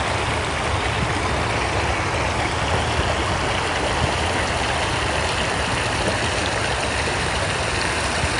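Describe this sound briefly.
Shallow rocky stream running over stones: a steady wash of flowing water.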